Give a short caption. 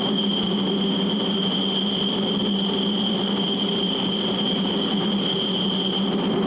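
JR East E231 series 800 commuter train running through a subway tunnel, heard inside the car.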